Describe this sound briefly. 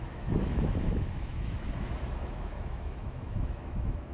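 2023 Chevrolet Tahoe Premier with its 5.3 L V8 being driven: steady engine and road rumble.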